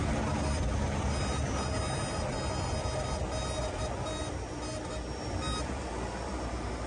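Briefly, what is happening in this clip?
DHC-6-300 Twin Otter's twin PT6A turboprop engines and propellers running loud, heard from inside the cockpit, with a heavy steady drone.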